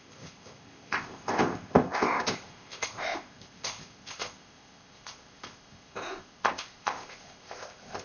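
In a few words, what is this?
crow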